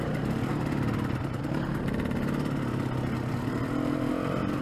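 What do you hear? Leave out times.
Dirt bike engine running as the bike picks its way over rocky ground, the throttle rising and falling.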